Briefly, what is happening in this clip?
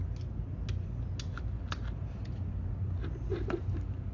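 Light plastic and metal clicks and taps as an HO model steam locomotive and the roller units of its test stand are handled and set in place.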